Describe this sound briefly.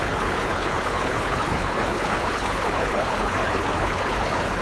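Creek water running steadily over a shallow gravel bed.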